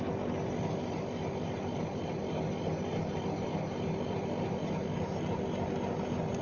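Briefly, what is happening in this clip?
Outdoor condenser unit of an old Elektroclima split air conditioner running, its compressor and fan giving a steady hum.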